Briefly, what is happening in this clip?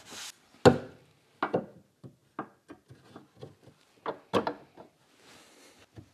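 Wooden hand saw and plane till knocking and scraping into place inside a plywood cabinet.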